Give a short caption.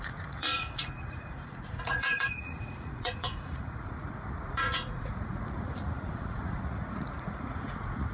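Galvanized steel pipe and its flanged metal base fitting knocking together as they are handled and fitted.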